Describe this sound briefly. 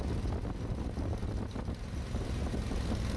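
Argo 6x6 amphibious ATV's engine running as it drives along a rough trail.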